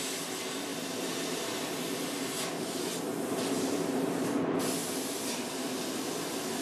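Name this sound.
plasma cutter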